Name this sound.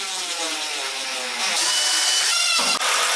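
cordless drill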